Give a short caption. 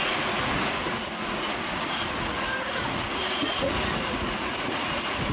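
Outdoor crowd chatter, many voices at once with no clear words, running steadily, with thin high squealing tones coming and going over it.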